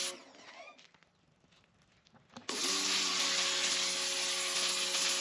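Stanley SXPW22E electric pressure washer spraying a jet of water onto grill grates and concrete: a loud hiss over the steady hum of the pump motor. Less than half a second in, motor and spray wind down and stop. About two seconds later they start again abruptly and run on.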